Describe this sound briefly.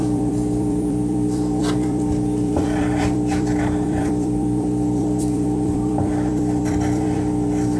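Pencil scratching faintly on paper as a drawing is coloured in.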